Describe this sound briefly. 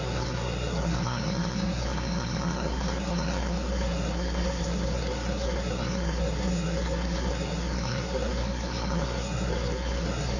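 Steady electrical hum with hiss on an otherwise empty sound channel, made of several steady tones stacked together.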